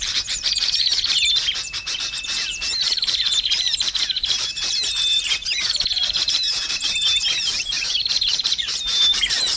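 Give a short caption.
Bird-lure recording of sooty-headed bulbuls (kutilang) calling noisily, mixed with the chirps and twitters of many small birds in a dense, continuous chorus of high, chattering calls and short whistles.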